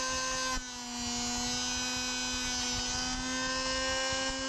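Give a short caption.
Electric arrow cut-off saw's motor running with a steady whine.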